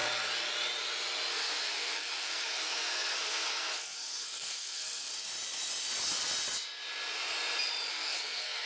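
Ryobi miter saw starting suddenly and running, its blade cutting through soft aluminum angle stock. The sound is steady and loud, and it changes in texture about three and a half seconds in and again about six and a half seconds in.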